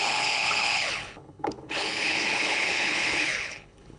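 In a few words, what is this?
power screwdriver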